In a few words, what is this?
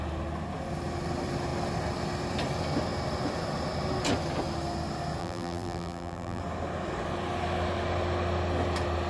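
excavator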